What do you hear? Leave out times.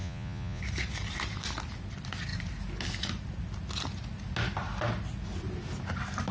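Soft, intermittent handling of cardboard packaging: quiet scrapes, rustles and taps as a box insert is lifted and a small accessory box is opened, with a few sharper clicks scattered through.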